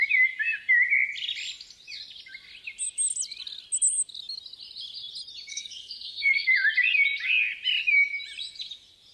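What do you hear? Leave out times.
Songbirds singing in bursts of quick chirps and warbling trills.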